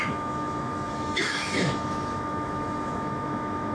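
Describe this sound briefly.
Cabin of a London Underground Jubilee Line 1996 Tube Stock train running along open track: a steady rumble.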